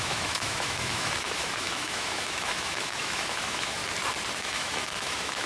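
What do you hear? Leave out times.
Rain falling steadily on a pond's surface, with many small sharp drop clicks.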